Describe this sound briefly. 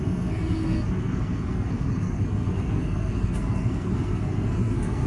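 EP20 electric locomotive moving slowly up to the passenger cars to couple on: a steady low rumble and hum.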